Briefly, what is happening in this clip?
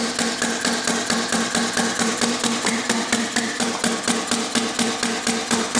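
Small compressed-air model of an inverted hit-and-miss engine running steadily in straight four-stroke mode, its cam-released quick-release air valve admitting a charge each cycle.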